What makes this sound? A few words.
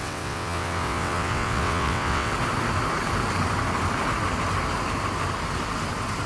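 model train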